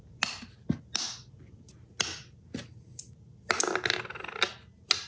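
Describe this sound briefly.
Small steel knurling wheels clicking together and being set down one at a time on an MDF board: irregular sharp taps and clinks.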